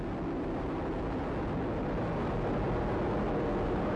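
Atlas V rocket climbing under its RD-180 first-stage engine and strap-on solid rocket boosters: a steady, rumbling rocket roar that grows slightly louder.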